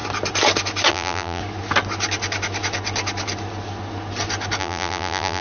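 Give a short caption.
Scratch-off lottery tickets being scratched, with many quick scraping strokes in a continuous run and a few sharper strokes among them.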